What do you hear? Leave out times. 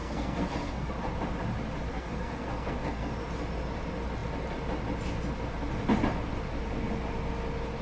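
JR West 221 series electric train running: a steady rumble of wheels on rail, with a few sharp clicks.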